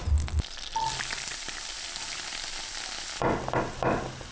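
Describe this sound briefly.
Butter and chopped onions sizzling and frying in a frying pan.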